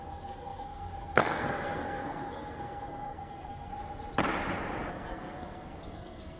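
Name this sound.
boom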